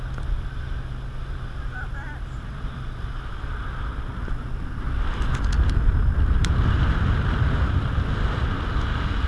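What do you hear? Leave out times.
Wind buffeting an action camera's microphone while hanging from a parasail high above the sea.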